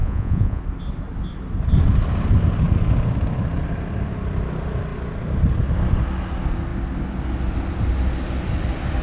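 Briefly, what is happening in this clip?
Outdoor ambience dominated by a low, unsteady rumble.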